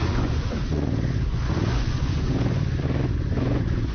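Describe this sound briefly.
Honda Africa Twin CRF1100 parallel-twin motorcycle engine running while riding off-road.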